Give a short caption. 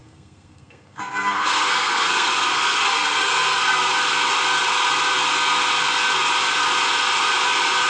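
Single-phase water pump motor, freshly wired with its run and start windings on a capacitor, switched on for a test run.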